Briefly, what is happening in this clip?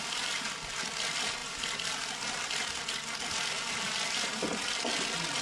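Many press camera shutters clicking rapidly and continuously at once, a dense crackling clatter.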